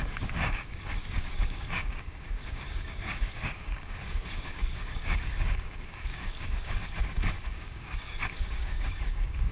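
Wind rumbling on the microphone, with water lapping and slapping against a plastic kayak hull in irregular short knocks.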